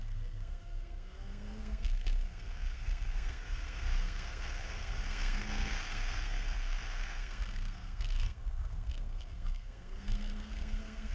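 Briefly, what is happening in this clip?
BMW E30 318is's four-cylinder engine running hard.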